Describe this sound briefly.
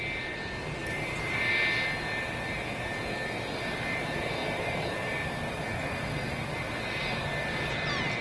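The twin rear-mounted JT8D turbofans of a McDonnell Douglas MD-87 running at low power as the jet taxis on the ground.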